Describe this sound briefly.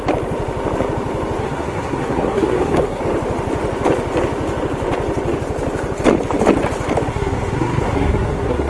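Motorcycle engine running steadily while riding over a rough dirt and gravel road, with wind noise on the helmet or handlebar camera and scattered knocks from bumps and ruts.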